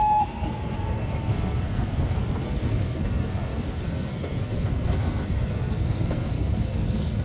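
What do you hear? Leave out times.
Steam-hauled heritage train carriages rumbling steadily along the track.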